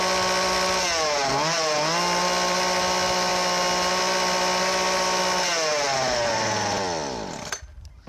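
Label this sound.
trimmer engine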